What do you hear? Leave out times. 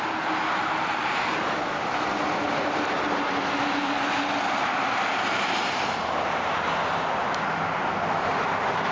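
Steady dual-carriageway traffic heard from above.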